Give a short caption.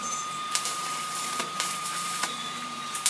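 Stick-welding arc from a small red mini welding machine, crackling and sputtering as the rod burns along steel wire mesh.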